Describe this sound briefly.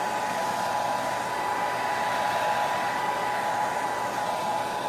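Handheld hair dryer running steadily, blowing hot air onto plastic shrink wrap to shrink it around a basket. A rush of air with a steady whine.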